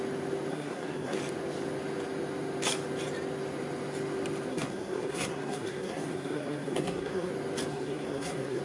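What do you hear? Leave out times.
Steel paddle spatula scraping frozen sticky rice ice cream off a steel cold plate and pushing it into rolls, with scattered clicks and taps of the blade on the metal. Under it runs a steady hum from the ice roll machine's cold plate.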